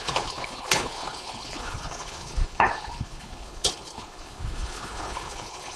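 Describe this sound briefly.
Marinara sauce sizzling steadily in a pan as chuck steaks are laid into it with metal tongs.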